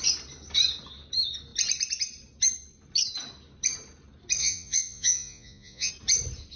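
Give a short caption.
Pet lovebirds and budgies chirping: many short, sharp, high calls in quick succession.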